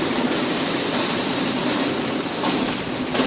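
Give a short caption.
Electric gearmotor drive of a welding turning roll running steadily under power, giving a loud, even mechanical noise.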